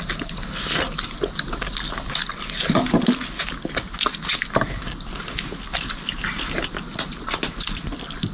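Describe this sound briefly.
People eating chicken curry and rice: close, irregular chewing and crunching throughout.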